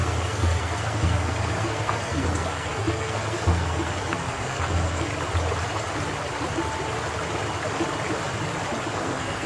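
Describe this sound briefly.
Small, fast mountain stream flowing steadily.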